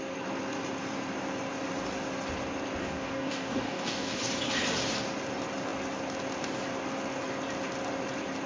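Uttapam batter sizzling softly in a nonstick pan, a steady hiss over a low steady hum, swelling briefly louder about halfway through.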